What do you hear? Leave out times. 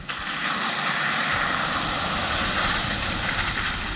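2017 Jeep Wrangler Unlimited Rubicon's V6 engine and tyres driving through muddy puddles on a dirt trail.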